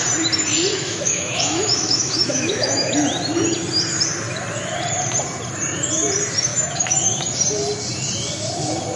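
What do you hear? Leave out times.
Rainforest bird chorus: many birds chirping and whistling over one another, with a lower repeated cooing.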